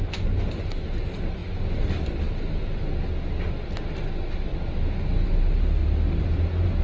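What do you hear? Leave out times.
Steady low engine and road rumble inside a moving London double-decker bus, with a few light clicks and rattles.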